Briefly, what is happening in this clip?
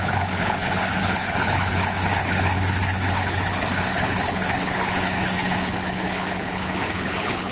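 Kubota DC-70G Plus crawler combine harvester's diesel engine running steadily while the machine cuts and threshes rice, a continuous low drone with a wide noisy rush from the working machinery over it.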